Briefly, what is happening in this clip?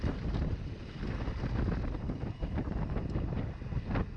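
Wind buffeting the microphone of a camera riding down a dirt mountain-bike trail, with the rumble and knocks of the bike over bumps.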